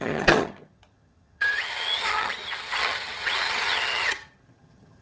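A kitchen drawer pushed shut with a thud about half a second in. Then a portable radio comes on with static hiss and whistling tones that slide up and down, as when tuning between stations, and it cuts off abruptly about four and a half seconds in.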